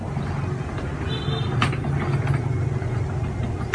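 The plastic latches of a DeWalt hard tool case click as they are unsnapped, with a few light clicks and one sharp snap near the end. A steady low rumble sounds underneath.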